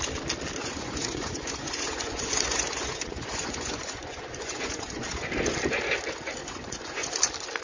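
Ebike riding along a compacted gravel road: tyres crunching on the gravel and wind buffeting the microphone, with a steady hum from the electric motor.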